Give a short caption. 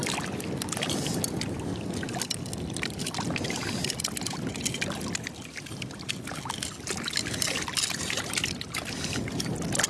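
A flat metal blade scraping and prying at a bed of oyster shells, with many sharp clicks and crunches of shell as the oysters are pried open.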